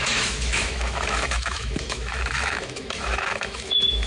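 Cardboard box of Maizena cornstarch being handled while fingers dig into and press the powder: a run of soft crackling and rustling with one sharp tap about halfway through, and hardly any of the squeak that pressed cornstarch can make.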